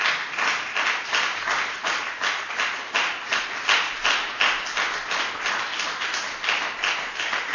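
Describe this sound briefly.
Audience applauding.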